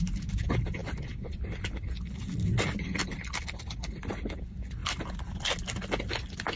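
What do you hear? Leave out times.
Close-up mouth sounds of eating pizza: chewing, smacking and finger-licking, made up of scattered wet clicks.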